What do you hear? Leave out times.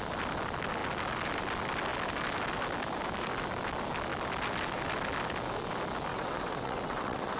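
Loud, steady cabin noise of a Cessna 172 in level flight: the piston engine and propeller running at a constant setting, mixed with air rushing over the airframe, heard from inside the cockpit.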